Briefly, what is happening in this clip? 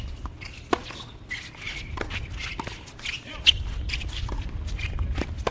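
A tennis doubles rally on a hard court.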